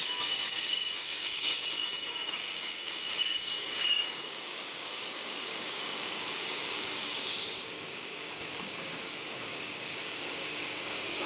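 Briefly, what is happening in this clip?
Power tool running in an aluminium workshop: a steady hiss of machine noise.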